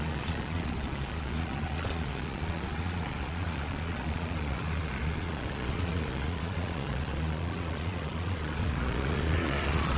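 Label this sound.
traffic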